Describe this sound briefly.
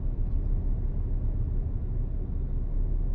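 Truck diesel engine running with a steady low rumble, heard from the cab.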